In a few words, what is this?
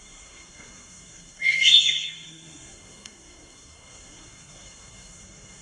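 whistle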